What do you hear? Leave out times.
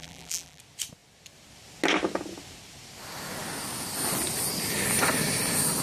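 Several sharp clicks from a handheld torch's igniter as it is struck repeatedly.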